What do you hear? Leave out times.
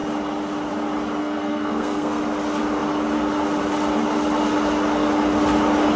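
Countertop blender motor running steadily as it blends a thick pesto, a steady hum that grows slowly louder.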